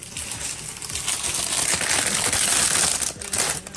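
Plastic cracker packet crinkling and crackling as it is pulled open by hand, loudest in the middle.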